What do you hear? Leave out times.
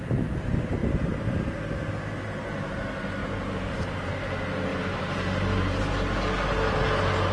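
Small single-cylinder, air-cooled 6.5 HP gasoline engine running steadily at a constant speed, with a steady high tone over its fast firing beat.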